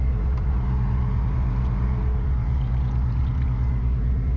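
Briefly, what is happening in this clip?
A large engine idling steadily, a constant low hum, with a few light clinks and knocks scattered through it.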